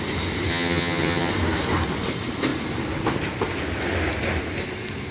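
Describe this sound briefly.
Trenitalia Rock ETR 521 double-deck electric multiple unit running through the station past the platform.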